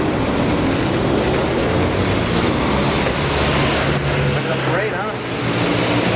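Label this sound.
motorcycle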